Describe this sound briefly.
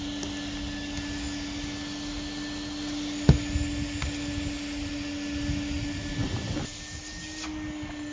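Numatic tub vacuum cleaner running with a steady hum while its floor head is pushed over grass and dry ground.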